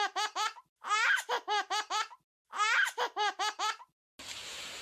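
A child's high-pitched laugh, one long 'ha' followed by quick short pulses, played as a looped sound clip that comes round three times, identical each time, over dead silence. About four seconds in it stops, and a steady outdoor background hiss takes over.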